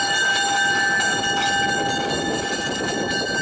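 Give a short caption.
Alco diesel switcher locomotive running as it rolls past, growing louder as it approaches.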